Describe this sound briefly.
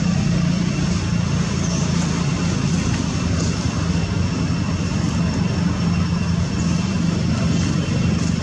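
Steady outdoor background noise: a low engine-like rumble under two thin, steady high whines.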